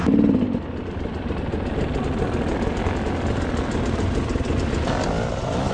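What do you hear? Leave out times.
Enduro dirt bike engine heard up close from the rider's own bike, revving up and down repeatedly as it works along a rough hillside trail.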